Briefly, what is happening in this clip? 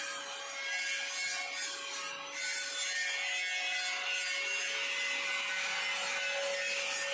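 Hose-fed paint spray gun spraying paint.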